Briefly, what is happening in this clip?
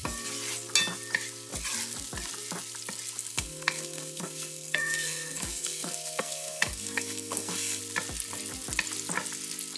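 Chopped chilies and garlic frying in oil in a ceramic pan, with a wooden spatula clicking and scraping against the pan.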